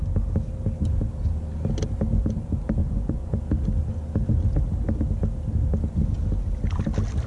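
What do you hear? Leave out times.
Steady low rumble of wind buffeting a kayak-mounted camera microphone, with scattered knocks as the angler shifts about in the kayak.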